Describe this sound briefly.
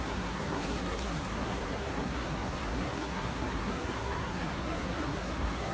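Steady rush of a small, fast mountain brook running over rocks and riffles.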